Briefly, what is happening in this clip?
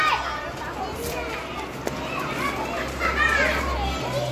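A crowd of children playing, many high voices shouting and calling over one another without clear words.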